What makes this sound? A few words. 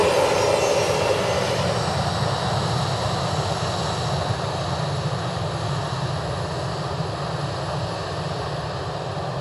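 jet engine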